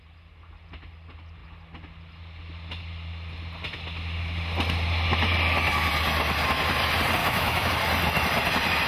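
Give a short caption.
A two-car JR KiHa 40-series diesel railcar set approaching and passing at speed. The engine drone grows.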